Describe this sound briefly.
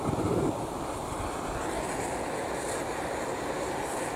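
Handheld cartridge gas torch burning with a steady hiss, its flame directed onto a burning plastic coffee maker.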